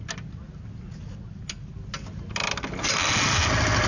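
Soviet K750 motorcycle's side-valve boxer-twin engine, fitted with Mikuni carburettors, being kick-started. A few light clicks come first, then about three seconds in the engine catches and runs loudly with a pulsing low rumble.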